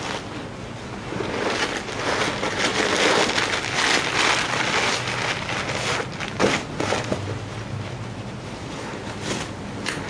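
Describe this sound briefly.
A canvas tote bag and a thin plastic bag being handled and unpacked by hand, making irregular rustling and crinkling, with one sharp tap late on.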